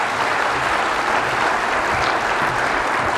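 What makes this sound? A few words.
applause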